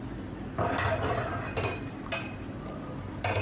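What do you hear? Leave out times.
Perforated stainless-steel skimmer scooping grated beetroot out of a steel pot, clinking and scraping against the pot and the bowl: a string of sharp metallic knocks.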